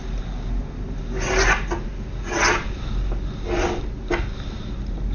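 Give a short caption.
Chalk scraping across a chalkboard as long lines are drawn: separate scraping strokes.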